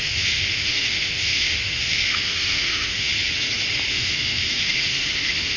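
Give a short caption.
Night insect chorus: steady high-pitched trilling that pulses at an even rhythm, over a faint low rumble.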